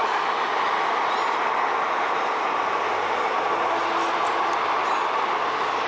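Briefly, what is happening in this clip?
Indian express train's coaches running across an arched railway bridge.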